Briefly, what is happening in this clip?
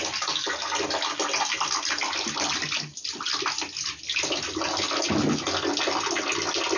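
Water running from a tap into a plastic bucket, a steady splashing hiss.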